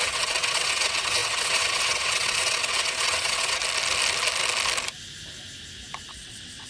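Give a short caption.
DIY plastic model of a single-cylinder diesel tractor engine running with its flywheel spinning: a fast, dense mechanical whirring rattle.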